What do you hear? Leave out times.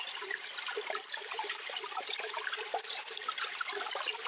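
Trickling water, a dense steady patter of small drips and splashes.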